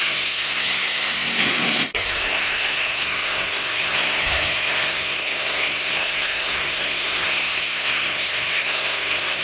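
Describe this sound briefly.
Loud, steady rushing hiss of industrial machinery with a continuous high whine.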